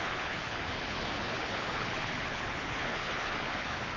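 Small waves washing onto a beach, heard as a steady, loud rushing hiss.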